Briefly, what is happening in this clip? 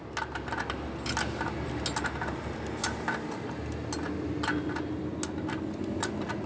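Repeated sharp metallic clicks and clinks of a steel pipe wrench being set on and turned against the gear's shaft nut of a rotavator gear case.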